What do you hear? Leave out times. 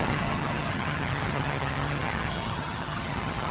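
City road traffic: motorcycle and car engines running past, with a steady low engine hum whose pitch shifts. The sound changes abruptly a few times.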